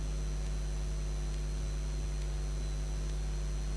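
Steady electrical mains hum on the briefing's microphone and PA feed, a low 50 Hz buzz with its overtones, under a thin, faint high whine.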